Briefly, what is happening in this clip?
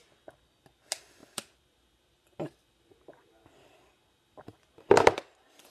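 A person gulping water from a small 8 fl. oz. plastic water bottle, heard as a string of sharp clicks with a few short throaty vocal sounds between them.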